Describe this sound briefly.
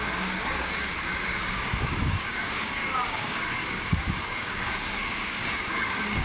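Handheld hair dryer blowing steadily: a constant hiss of air with a faint steady whine. There are a few brief low thumps as the hair is worked with the dryer.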